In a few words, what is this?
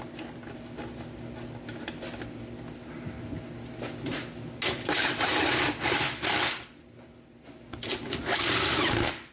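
clothing rustle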